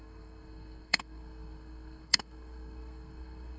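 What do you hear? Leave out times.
Computer mouse clicking.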